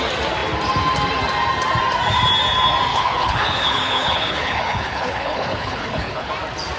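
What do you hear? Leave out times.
Volleyball in a large gym hall: balls bouncing and being struck with sharp smacks, and sneakers squeaking briefly on the hardwood court several times, over people talking.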